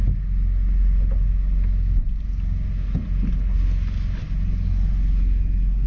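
A vehicle engine running steadily with a low rumble, with a few light clicks and knocks over it.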